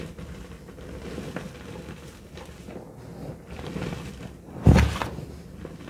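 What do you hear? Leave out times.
Bare hands squeezing and crushing a big pile of dry, powdery gym chalk: a steady crumbly crunching and powdery rustle, broken by several sharper crunches.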